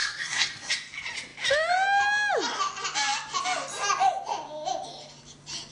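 A toddler laughing and squealing with delight, with one long high squeal about one and a half seconds in that rises, holds and then drops away, followed by choppier giggles.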